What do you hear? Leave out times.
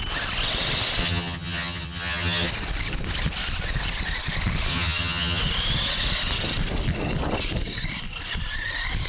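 Traxxas Summit VXL RC truck driving over gravel and dry grass, heard from on board: the electric motor and gears whine, gliding up and down in pitch with the throttle, over a loud rough rumble of the tyres and chassis on the rough ground.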